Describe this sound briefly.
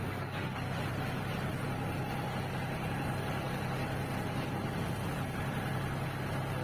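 John Deere tractor's diesel engine running steadily under way, a constant low drone with a broad rushing noise over it.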